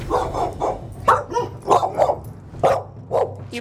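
Pit bull barking over and over, about two or three sharp barks a second, barking like crazy. This is the agitated barking she does when she is confined.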